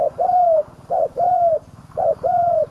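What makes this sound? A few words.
dove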